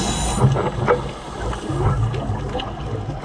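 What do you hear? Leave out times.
Scuba diver breathing through a regulator, heard underwater through the camera housing: exhaled bubbles rumbling and gurgling in surges.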